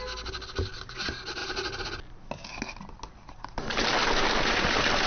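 A plastic scoop scraping and rustling in a tub of protein powder. About three and a half seconds in, a much louder, fast rattling swish follows as a protein shaker bottle is shaken.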